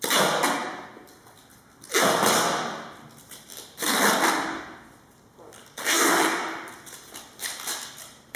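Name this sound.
duct tape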